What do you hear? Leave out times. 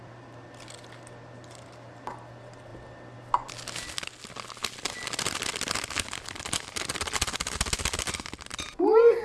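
Kitchen tap water running into a sink in two spells.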